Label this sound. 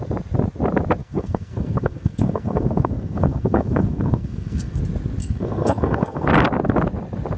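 wind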